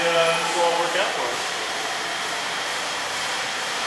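A man's voice trails off in the first second or so, leaving steady background noise in a large, empty building with no distinct event.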